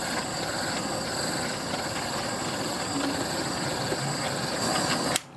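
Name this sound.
butane torch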